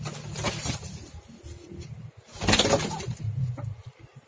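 Roosters fighting: two flurries of wing flapping and scuffling, the louder one a little past the middle, over low, throaty calls from the birds.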